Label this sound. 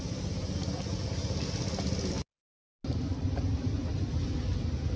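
background noise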